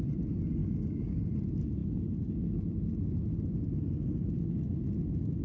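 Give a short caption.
Steady rumble inside the cabin of a Boeing 737-900 taxiing, its CFM56 jet engines running at low thrust.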